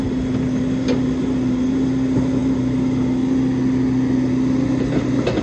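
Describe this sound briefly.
Backhoe's diesel engine running steadily with an even hum, with a few sharp knocks along the way.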